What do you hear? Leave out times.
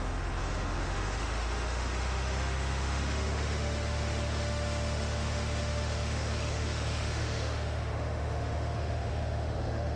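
Van's RV-9A light aircraft's piston engine and two-blade propeller powering up for takeoff.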